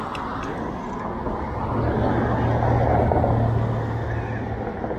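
City street traffic heard from a moving e-bike, over a steady road noise. A motor vehicle's low engine hum swells about one and a half seconds in, holds for a few seconds, and fades near the end.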